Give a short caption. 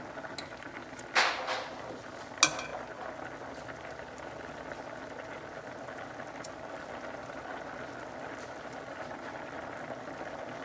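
Chicken broth at a rolling boil in a wide stainless steel pot, bubbling steadily.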